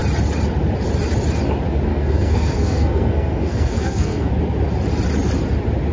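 Steady rush of creek water with a deep low rumble, and a soft hissing rasp that repeats about once a second.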